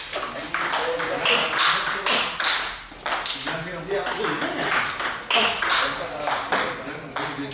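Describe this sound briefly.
Table tennis ball clicking off rubber-faced paddles and bouncing on the table in quick, irregular taps. People are talking in the background.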